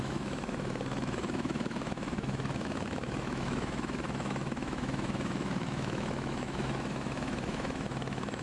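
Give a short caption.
Helicopter running on its pad with the main rotor turning: a loud, steady drone of rotor and engine with a low hum underneath, holding even with no change.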